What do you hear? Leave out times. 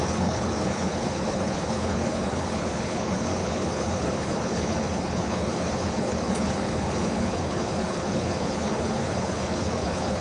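Steady cockpit noise of an Airbus A220-300 on approach: an even rush of airflow and engine drone, heaviest in the low end, with a faint steady hum running under it.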